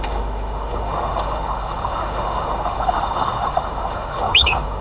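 Soft water dabbling and lapping as a paradise shelduck and her duckling feed at the surface of a lake, with one brief, high peep from a duckling about three-quarters of the way through.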